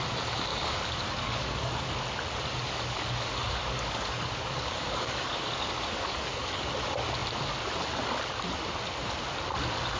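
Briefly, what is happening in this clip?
Sea waves washing at the foot of a sea cliff: a steady wash of moving water.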